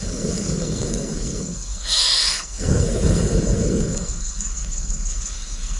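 Person blowing hard into a wood fire to fan the flames: two long puffs of breath, with a short sharp hiss about two seconds in between them.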